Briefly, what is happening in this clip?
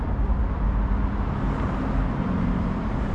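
Road traffic passing close by.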